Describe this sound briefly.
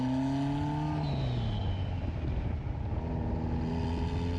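Turbocharged Honda Civic four-cylinder engine pulling on a street drive.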